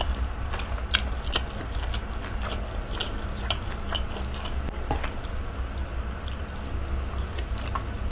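Close-miked ASMR chewing of a mouthful of food, with many small, irregular mouth clicks and smacks.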